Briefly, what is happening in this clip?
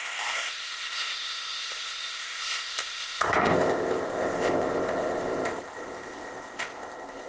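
Bench drill press running with a steady motor whine while its bit drills pilot holes into a wooden piano key.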